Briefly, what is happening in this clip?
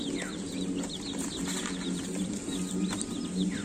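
Pigeons cooing steadily.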